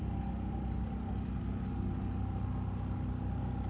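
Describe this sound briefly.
An engine running steadily at idle, its drone holding an even pitch.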